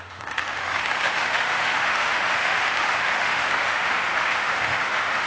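Audience applauding, swelling over the first second into steady clapping.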